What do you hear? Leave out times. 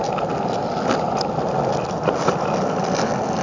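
Skateboard wheels rolling over rough asphalt.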